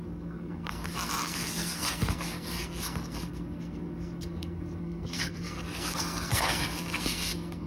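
Paper rustling and soft knocks as a book is handled and its pages are turned, with two sharper rustles about two seconds in and near six and a half seconds, over a low steady hum.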